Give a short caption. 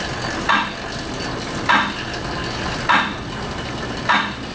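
Cycle ergometer being pedalled against resistance.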